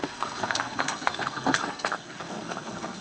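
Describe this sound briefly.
Horse-drawn cart on the move: irregular clopping of hooves and knocks from the cart, growing gradually fainter.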